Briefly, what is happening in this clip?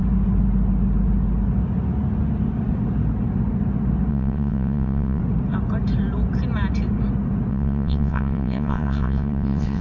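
Steady road and engine noise from inside a car driving through a road tunnel, with a low drone.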